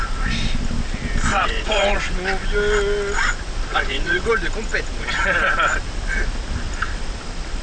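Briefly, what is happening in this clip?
Men's voices calling out and talking in short bursts over a low steady rumble.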